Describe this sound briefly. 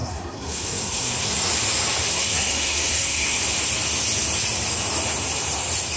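Hand-pump garden pressure sprayer spraying water onto potting soil in a peat pot.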